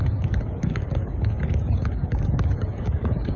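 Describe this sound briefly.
Footballs being kicked and bouncing on artificial turf.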